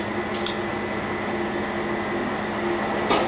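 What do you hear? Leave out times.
A metal spoon clinking sharply against a stainless steel bowl a few times while stirring a thick batter, over a steady mechanical hum.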